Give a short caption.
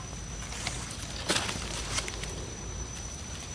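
Rustling and crackling of leaf litter and soil as a gloved hand digs out a wild mushroom and a knife scrapes its stem.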